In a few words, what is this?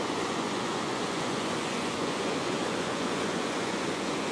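ocean surf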